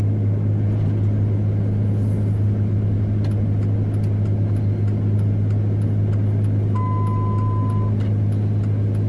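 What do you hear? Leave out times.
Pickup truck's engine and road noise droning steadily inside the cab while driving.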